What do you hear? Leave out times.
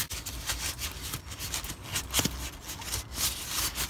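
A crumpled sheet of paper rustling and crackling as it is handled and opened out, in many short irregular crinkles.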